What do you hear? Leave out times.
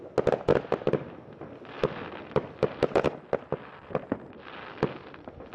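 Aerial fireworks going off: many sharp bangs, several in quick clusters, over stretches of dense crackle.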